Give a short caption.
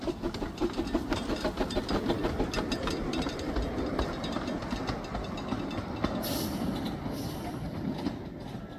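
Miniature steam locomotive Bonnie Dundee chuffing in a quick, even beat as it draws near, passes close by and pulls away, its wheels clicking over the rail joints.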